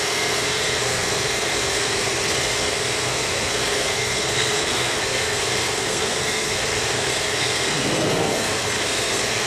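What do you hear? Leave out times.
Steady machine drone, engine-like.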